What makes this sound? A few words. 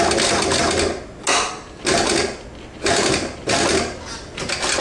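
sewing machine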